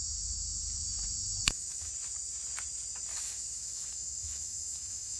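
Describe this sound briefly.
Steady high-pitched insect chorus, with footsteps crunching through dry fallen leaves and stones being set down on the ground.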